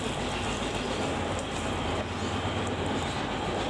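Broken vermicelli frying in hot ghee in a pan, with a steady sizzle as it roasts.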